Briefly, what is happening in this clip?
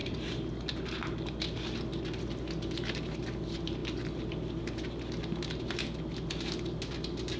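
A corgi nosing, mouthing and pawing at an egg right at the microphone.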